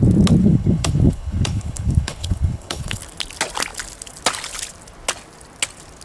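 Hatchet chopping through lake ice to open a hole: a series of sharp chops, about two a second, the first few seconds' blows heavier and duller.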